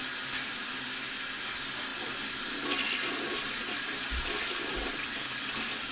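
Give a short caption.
Water running steadily from a bathroom sink tap.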